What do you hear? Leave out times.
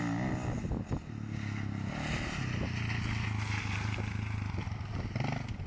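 Off-road motorcycle engine revving as the bike rides close past.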